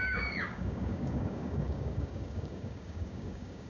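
Steady rain with a low rumble of thunder. A high held tone, several pitches at once, fades out in the first second.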